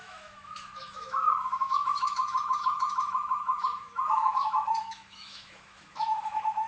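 Zebra dove (perkutut) cooing. A rapid rippling trill of soft pulsed notes lasts about three seconds, then comes a slightly lower phrase and, near the end, one more short low phrase.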